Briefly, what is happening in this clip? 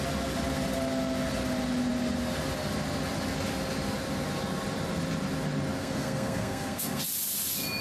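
Gothenburg M31 tram running with a steady rumble and motor hum, the hum falling in pitch as it slows into a stop.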